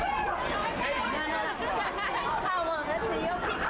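Several people's voices talking over one another, excited and high-pitched, with crowd chatter behind them in a large hall.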